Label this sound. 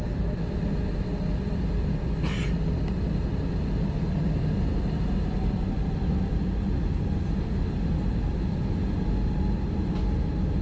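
airliner engines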